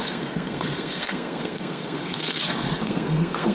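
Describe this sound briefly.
Sweetgrass being pulled up by hand: rustling and swishing of grass blades.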